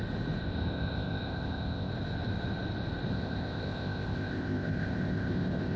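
The 'sound of Neptune': spacecraft radio-emission data turned into audio. It is a steady, rumbling hiss with two thin, steady high tones running over it, unchanging throughout.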